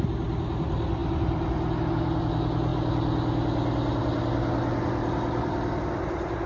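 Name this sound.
truck engine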